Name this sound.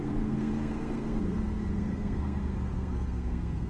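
motorcycle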